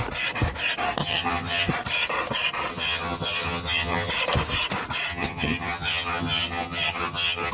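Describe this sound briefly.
Black German Shepherd panting hard in quick, steady breaths, close up inside a car's cargo area, with a few sharp knocks along the way.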